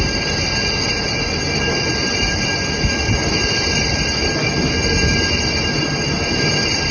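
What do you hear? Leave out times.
Metal lathe facing a steel clutch plate: the tool bit cuts the spinning disc's face with a steady high whine over the lathe's running noise.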